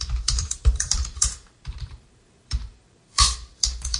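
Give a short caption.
Computer keyboard typing: quick runs of keystrokes broken by short pauses.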